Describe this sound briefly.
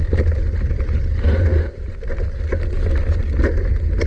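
Wind buffeting the microphone of a camera on a moving mountain bike, heard as a loud low rumble. Frequent sharp clicks and rattles run through it from the bike and its tyres on rough ground.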